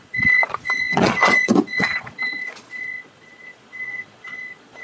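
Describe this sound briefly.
The car's warning buzzer beeping in a steady, evenly spaced rhythm after the driver's door is opened.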